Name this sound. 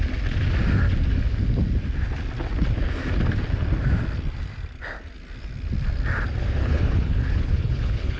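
mountain bike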